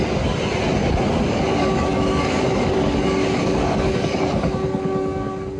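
Passenger coaches rolling past with the rumble and clatter of wheels on rails, fading as the train pulls away. About two seconds in, the General Electric diesel locomotive's horn sounds one long steady chord, held for about four seconds until just before the end.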